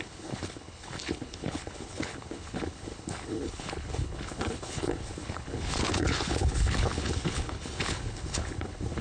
Skoczów, Poland - meet my walk 04
special recording by Wojciech Kucharczyk for the project with Carsten Stabenow for Art Meetings Festival, Kiev, 2015.
part 04/04.
zoom H2.
(this is where I live, this is where I walk)
(texts by me)